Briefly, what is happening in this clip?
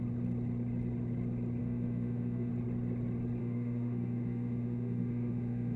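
Steady electrical hum of reef-tank pumps picked up through the water by a submerged camera: a loud, unchanging low drone with a couple of fixed tones.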